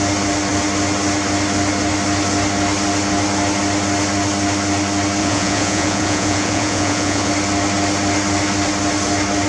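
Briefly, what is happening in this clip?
Steady machine hum, several fixed tones over an even hiss, unchanging throughout.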